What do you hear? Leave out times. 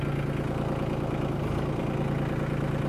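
Kubota B2261 compact tractor's three-cylinder diesel engine running steadily, its note shifting slightly a few times.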